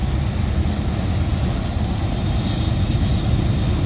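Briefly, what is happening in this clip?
Diesel locomotives of an approaching freight train running in the distance, a low engine drone that grows steadily louder.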